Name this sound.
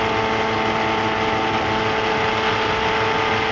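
paramotor engine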